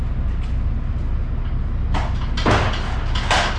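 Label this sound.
pallet handling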